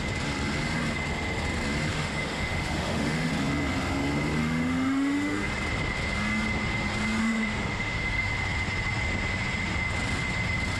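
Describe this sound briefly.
Junior Rotax 125 cc two-stroke kart engines at racing speed, their pitch repeatedly rising and falling as they rev out and back off. Heard from onboard a kart, under a constant rush of noise with a steady high whine.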